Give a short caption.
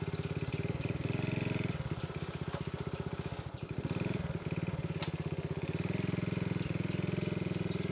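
Old step-through motorbike being kick-started.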